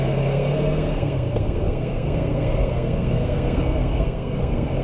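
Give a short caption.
Sport motorcycle engine running at moderate revs while riding, its pitch mostly steady.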